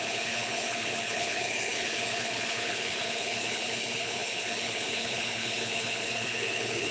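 Countertop blender with a glass jar running steadily at high speed, blending a thick milkshake, with a constant motor hum. Near the end it is switched off, and the motor's pitch falls as it spins down.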